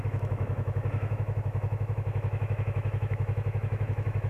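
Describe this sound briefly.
Yamaha MT-03 motorcycle's parallel-twin engine running at low revs as the bike moves slowly.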